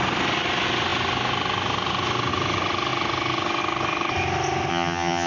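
Loud, steady machine noise with a rattling buzz and a few held tones; it changes abruptly about four seconds in.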